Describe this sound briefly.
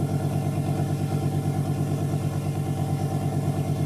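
Steady hum of a motor spinning a disc of neodymium magnets at constant speed under an aluminium plate, the rig of a magnetic eddy-current heater.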